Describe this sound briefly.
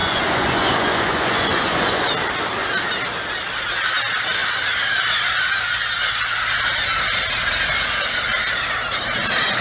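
A large flock of gulls calling, many overlapping cries at once in a continuous din.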